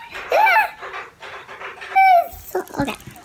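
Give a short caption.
A young child laughing.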